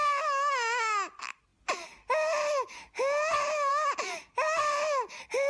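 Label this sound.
crying person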